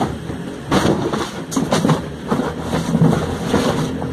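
Irregular rustling and crinkling of paper and plastic packaging being handled, with a faint low hum underneath.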